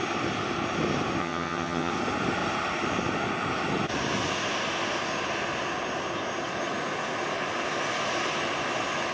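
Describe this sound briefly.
Boeing 737 jet engines running with a steady high whine over a broad rush as the airliner moves along the runway.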